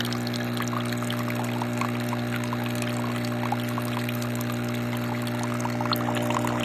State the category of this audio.
Sound effects > Other mechanisms, engines, machines